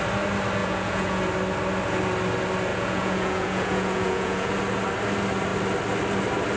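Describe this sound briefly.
A Claas self-propelled forage harvester and a Case Puma 185 tractor running while chopping grass silage.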